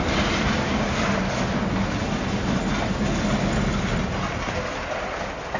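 Freight train boxcars rolling past on the adjacent track: steady wheel-on-rail rumble with some clickety-clack that gradually fades as the cars move away, with one sharp click near the end.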